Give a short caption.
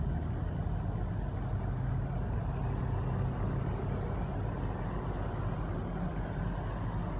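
Long Island Rail Road M7 electric train on the elevated tracks, with street traffic underneath. Most of the time there is a steady low hum.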